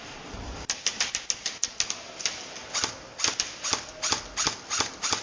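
Airsoft gunfire: a run of sharp snapping shots, a quick cluster in the first two seconds, then a steadier string of about three shots a second that stops near the end.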